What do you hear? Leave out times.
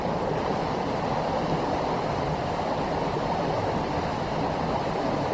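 Mountain stream water rushing steadily over a small rocky cascade.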